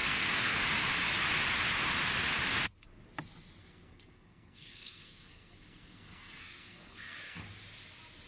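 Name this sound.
spray can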